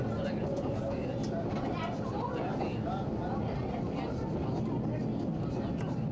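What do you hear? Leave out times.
A CP 9500-series diesel railcar running on metre-gauge track, heard from the driver's cab as a steady, loud rumble of engine and wheels.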